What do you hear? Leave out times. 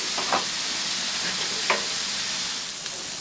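Beef fat, steak and bean sprouts sizzling on a hot steel griddle and on cast-iron sizzle platters, a steady hiss broken by sharp clicks of metal tongs now and then.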